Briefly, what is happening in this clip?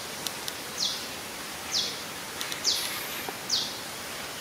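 A small bird calling over a quiet background.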